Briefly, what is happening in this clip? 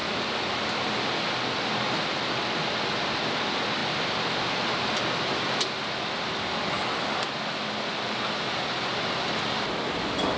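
Steady loud rushing air noise with a faint low hum, typical of a large shop fan running, broken by a few light clicks of metal parts.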